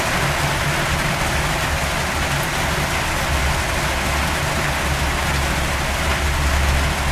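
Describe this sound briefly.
Steady rain falling as a dense, even hiss of drops.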